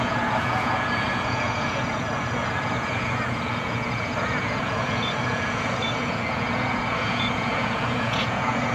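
Diesel cane-train locomotive running steadily in the distance as it approaches, over a constant outdoor hiss, with a few short high chirps in the middle.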